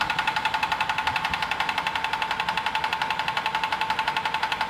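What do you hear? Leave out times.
RFID dry inlay laminating machine running at speed, with a fast, even mechanical rattle and a steady whine.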